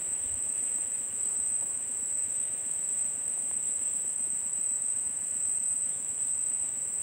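Insects singing in a steady, high-pitched, unbroken drone.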